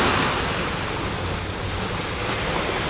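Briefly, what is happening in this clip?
Ocean surf breaking on a sandy beach.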